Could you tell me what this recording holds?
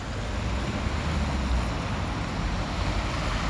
Soundscapes > Urban
A bus passing the recorder in a roundabout. The sound of the bus engine can be heard in the recording. Recorded on a Samsung Galaxy A54 5G. The recording was made during a windy and rainy afternoon in Tampere.